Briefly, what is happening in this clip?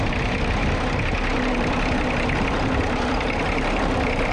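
Perkins P6 4.7-litre six-cylinder diesel in a 1937 Fordson Model N tractor running steadily at an even pitch while pulling a two-furrow trailed plough.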